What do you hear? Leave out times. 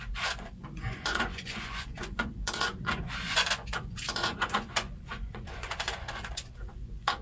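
Irregular clicks, taps and light clatter of hand work on solar battery wiring: tools and hardware being handled over a low hum.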